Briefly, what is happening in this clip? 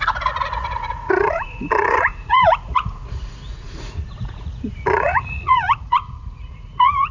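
Wild turkey gobbler gobbling loudly several times in a row.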